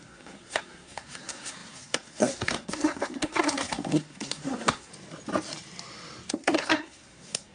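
Metal hand tools and screws clinking and knocking as the cover over the valve springs of a Briggs & Stratton 2hp engine is unscrewed. The clicks and knocks are irregular and busiest in the middle.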